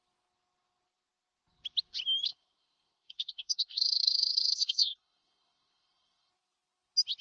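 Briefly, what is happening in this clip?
Small songbird singing in separate phrases.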